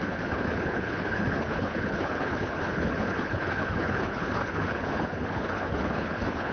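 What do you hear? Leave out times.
CFR passenger coach running fast on the rails: a steady rolling roar of wheels on track, with a constant high-pitched ring over it.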